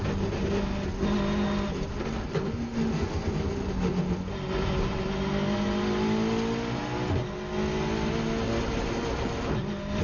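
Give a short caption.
Caterham 420R's four-cylinder Ford Duratec engine running hard at racing speed, its pitch climbing and breaking off at each gear change, with wind rushing over the open cockpit.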